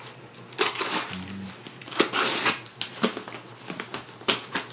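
A cardboard box being cut open with a utility knife: a series of short scraping, rustling strokes of blade on packing tape and cardboard, the longest about two seconds in.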